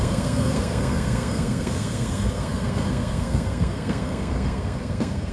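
Intercity bus engine running as the bus pulls away, a steady low rumble with a hiss on top that slowly fades.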